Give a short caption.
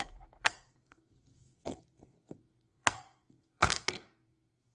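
Small neodymium magnetic balls clicking and snapping together as blocks of them are handled and set in place, with a paper card scraping against them as it slides. Sharp clicks come in irregular clusters, with short pauses between them.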